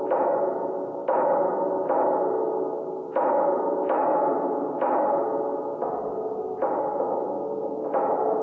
contact microphones on abandoned watertower. prbably some branch touches it making sounds
Grybeliai, Lithuania, 24 February 2018, 14:10